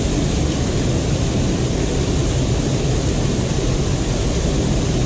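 Fast-flowing river water rushing steadily over rocks, a constant loud noise with no distinct events.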